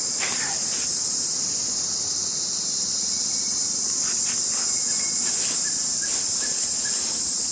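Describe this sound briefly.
Steady, high-pitched insect chorus droning without a break.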